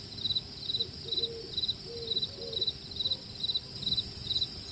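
Cricket chirping steadily, about two short chirps a second, each a quick trill of pulses, over a faint hiss.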